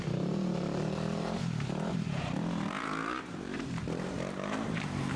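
Dirt bike engine revving and running as the bike rides off, its pitch rising and falling, with a rising rev about two and a half seconds in.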